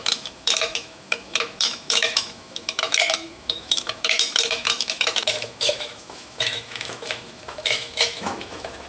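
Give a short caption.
Metal spoon clinking against a glass mason jar as instant coffee is stirred, with ice cubes knocking against the glass.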